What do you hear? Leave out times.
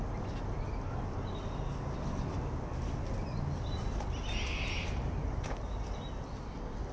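Outdoor ambience of birds calling now and then, short chirps scattered throughout.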